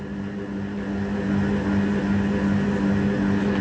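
A steady low hum with a buzzy, even tone that does not change.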